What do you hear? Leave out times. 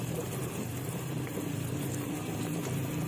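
Thick ground tomato, onion, garlic and ginger paste frying in oil in a kadai: a soft, steady bubbling sizzle.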